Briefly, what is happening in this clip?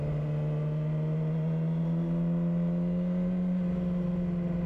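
Sportbike engine running under light throttle while riding.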